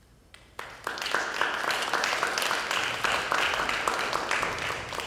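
Audience applause breaks out about half a second in, after a brief hush, and carries on steadily.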